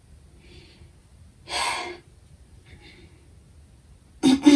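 A woman breathing hard after exercise: a sharp breathy exhale about one and a half seconds in, a couple of faint breaths, and a voiced sigh falling in pitch near the end.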